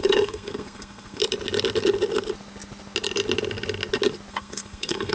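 Small screwdriver turning out the screws that hold the LED board in the PAR fixture, heard as four short bursts of rapid scratchy clicking.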